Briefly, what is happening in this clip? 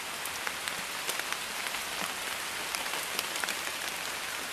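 Light rain (drizzle) falling steadily on a wet surface, an even patter with sharper single drops ticking now and then.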